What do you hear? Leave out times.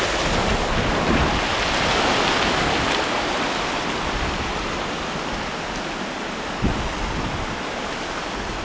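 Steady rush of a glacial meltwater stream.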